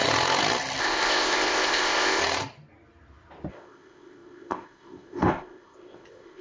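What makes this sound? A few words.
power drill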